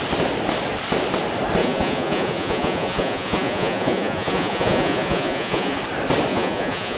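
Aerial fireworks bursting overhead in a dense, continuous crackle of many small overlapping pops and reports.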